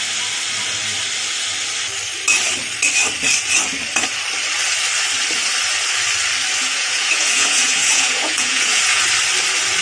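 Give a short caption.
Masala of tomato, green chilli, turmeric and cumin sizzling in oil in a kadai as it is stirred and fried down.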